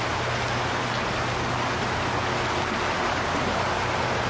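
Steady rain, an even hiss with a low hum underneath.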